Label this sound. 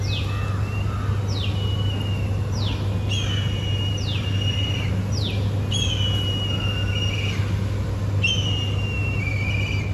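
bird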